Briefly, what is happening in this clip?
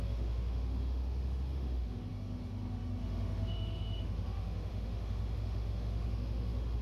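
Scania N230UD OmniCity double-decker bus's five-cylinder diesel engine running as the bus drives along, heard from inside on the upper deck.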